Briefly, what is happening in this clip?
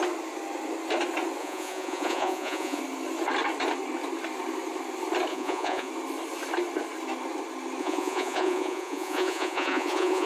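JCB 3DX backhoe loader digging: a steady engine and hydraulic drone under the steel bucket scraping and knocking through dry, stony soil.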